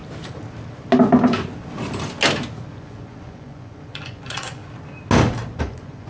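Changing-room locker being handled: a short rattle and a sharp click of the locker and its lock, then a locker door slammed shut about five seconds in, the loudest sound, followed by a smaller knock.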